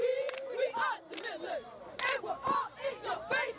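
A squad of cheerleaders shouting a chant together, with sharp hand claps roughly once a second.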